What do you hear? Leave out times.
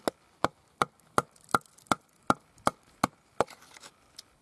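Flint drill bit being twisted by hand into hard antler, stone grating on antler.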